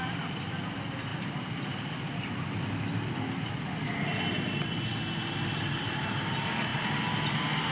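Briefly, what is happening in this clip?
Steady street traffic with passing motorcycles, a few short horn toots, and voices in the background.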